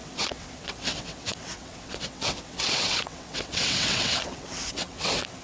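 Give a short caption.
Pen tip scratching on paper as Chinese characters are hand-written: a run of short scrapes, one per stroke.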